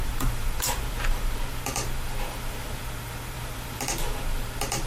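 Scattered clicks of a computer mouse and keyboard, a few single clicks and then a small cluster about four seconds in, over a faint low hum.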